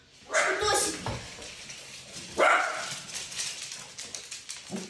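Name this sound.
dog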